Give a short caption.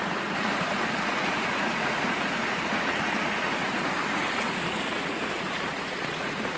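Heavy rain falling steadily, mixed with muddy stormwater runoff rushing along a roadside drain channel.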